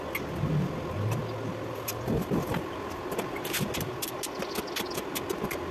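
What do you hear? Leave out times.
Stick arc welding on a wheelbarrow's steel frame with an inverter welder: dense, irregular crackling and sputtering of the arc over a faint steady hum.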